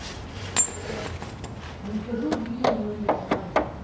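Metal parts and tools knocking together as a crankshaft pulley bolt and pulley are handled. There is a single sharp metallic clink with a brief ring about a second in, then a quick run of lighter clicks and taps in the second half.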